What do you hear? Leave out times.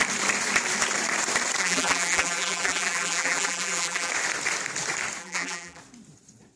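Audience applauding.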